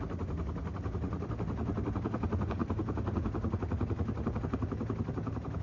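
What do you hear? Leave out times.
Bell UH-1 Huey helicopter's two-bladed main rotor chopping in a rapid, steady beat over a steady engine drone, heard from on board.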